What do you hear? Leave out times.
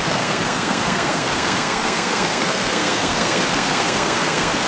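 Yoro Falls' water pouring down in a steady, loud rush.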